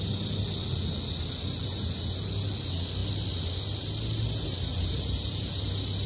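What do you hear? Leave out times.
Steady high-pitched chorus of insects in the grass.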